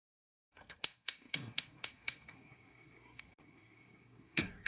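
Gas hob burner's igniter clicking about four times a second, six clicks in all, as the burner lights and settles into a steady hiss of flame. Near the end a metal pot clanks down onto the grate.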